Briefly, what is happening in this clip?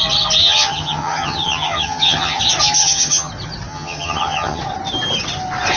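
Hens clucking and giving drawn-out, wavering calls, over a continuous chatter of high-pitched chirps.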